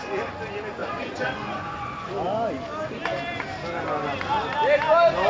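Spectators' voices at a sports ground: several people talking and calling out, with louder shouting near the end.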